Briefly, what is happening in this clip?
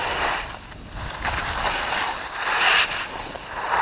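Wind buffeting the microphone of a camera on a fast-moving skier, with the hiss and scrape of skis on packed snow that swells and fades with each turn.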